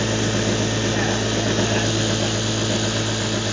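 Jaki JR8700 industrial single-needle sewing machine running at a steady speed as it stitches a strip of fabric, a steady motor hum.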